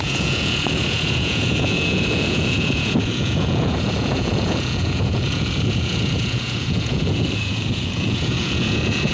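Wind buffeting the microphone over a motor scooter's engine running steadily on the move.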